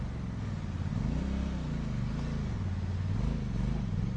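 Motorcycle engine revving up and down repeatedly as the bike is worked up out of a rocky creek crossing.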